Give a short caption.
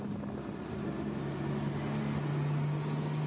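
SA135 diesel railcar pulling away from the platform and passing close, its diesel engine working hard with a faint rising whine as it gathers speed.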